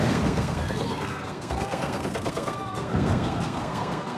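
Heavy gunfire from rifles and pistols: many shots in quick, overlapping succession, like a volley.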